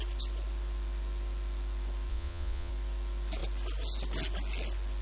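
Steady low electrical mains hum, with faint, indistinct speech for about a second just past the middle.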